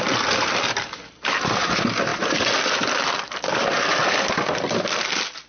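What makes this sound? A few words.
plastic bag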